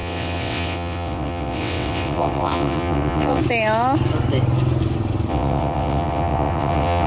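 A vehicle engine running with a steady low drone that grows gradually louder; a voice calls out briefly about three and a half seconds in.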